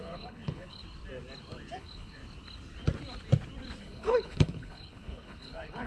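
A football being struck on an artificial-turf five-a-side pitch: four sharp thuds of kicks, the loudest about three and a half seconds in, with a short shout from a player just after the fourth second and distant calls from the other players.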